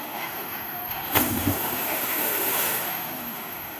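A person jumping into a river: one sharp splash about one and a half seconds in as the body hits the water, then the spray falling back for a second or so.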